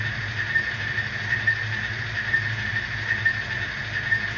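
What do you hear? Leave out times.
Sound decoder in an HO-scale Kato GE AC4400CW model locomotive playing a diesel engine idling through the model's small speaker.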